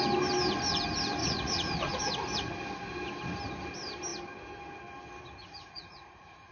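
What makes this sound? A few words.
bird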